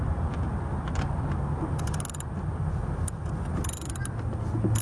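Socket ratchet with an extension loosening 10 mm nuts, its pawl clicking in short bursts.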